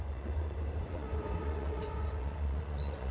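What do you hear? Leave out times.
Long Island Rail Road bi-level commuter coaches rolling past, with wheels clattering over the rails and a deep rumble.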